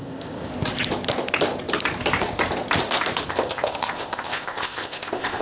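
A quick, irregular run of light taps and clicks, several a second: handling noise and movement from a person close to the microphone.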